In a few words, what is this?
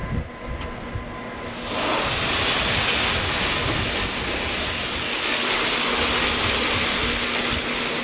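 running water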